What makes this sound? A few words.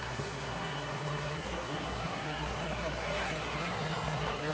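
ambience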